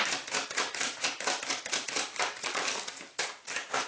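Tarot cards being shuffled by hand in a rapid run of crisp card flicks, with a few sharper slaps near the end as cards drop onto a wooden desk.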